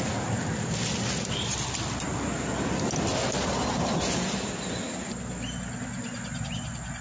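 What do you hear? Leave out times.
Insects chirring around a swamp pond: a steady high drone throughout.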